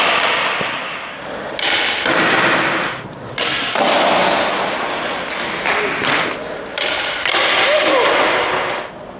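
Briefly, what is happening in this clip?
Skateboards doing flatground tricks on smooth concrete.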